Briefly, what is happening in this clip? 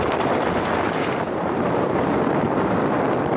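Wind rushing over the microphone with the running noise of a moving road vehicle.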